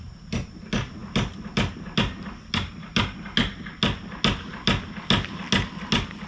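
A hand patting a cat's lower back in a steady rhythm: about fourteen soft pats, a little over two a second, starting about half a second in and stopping near the end.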